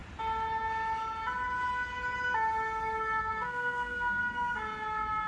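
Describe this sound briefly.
French two-tone emergency-vehicle siren (the "pin-pon"), alternating steadily between a high and a low note, over road traffic.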